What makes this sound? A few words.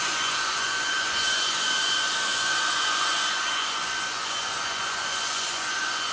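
heat gun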